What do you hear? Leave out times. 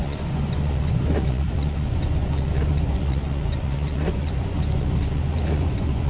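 Semi-truck tractor's diesel engine running as the truck rolls slowly, heard from inside the cab as a steady low rumble.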